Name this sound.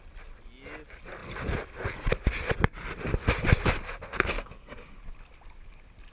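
water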